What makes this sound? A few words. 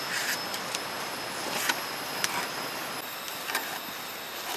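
clicks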